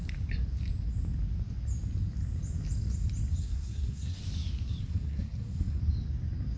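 Outdoor ambience: a steady low rumble with faint, quick, high chirps of small birds, clustered about one and a half to three and a half seconds in.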